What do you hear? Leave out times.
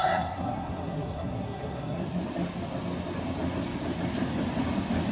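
H0m model tram running toward the camera on 12 mm track, a steady low rumble of motor and wheels that grows louder.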